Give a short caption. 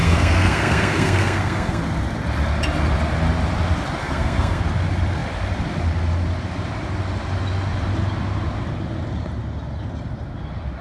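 Farm tractor towing a large three-axle silage trailer drives past and away, its diesel engine running with road noise from the tyres; the sound fades steadily as it moves off.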